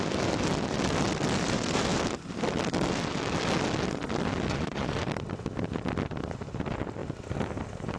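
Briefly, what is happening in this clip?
Wind rushing over the microphone together with a two-stroke Lambretta scooter engine under way.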